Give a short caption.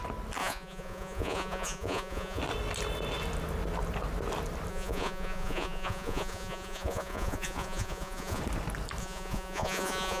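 Close-miked mukbang eating sounds: a woman chewing mouthfuls of biryani rice by hand, with many short wet mouth clicks and smacks.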